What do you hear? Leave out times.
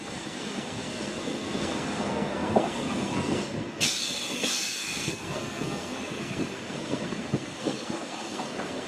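A Deutsche Bahn ICE high-speed electric train rolling past along the platform: a steady rumble of the cars with repeated bursts of high wheel squeal and clicks over the rail joints.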